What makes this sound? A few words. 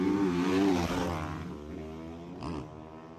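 dirt bike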